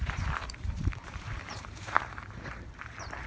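Footsteps of a person and a dog shuffling on gravel, with a few short sharp clicks.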